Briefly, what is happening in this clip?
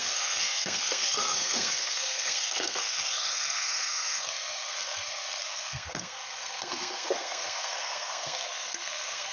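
Tomato masala sizzling in a pressure cooker as sliced mushrooms are tipped in and stirred through with a steel ladle. The ladle knocks and scrapes against the pot now and then over a steady frying hiss.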